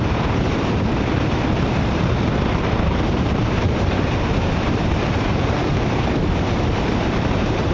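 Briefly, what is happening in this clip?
Steady wind rush over an action camera's microphone on a motorcycle at road speed, with engine and road noise mixed in underneath.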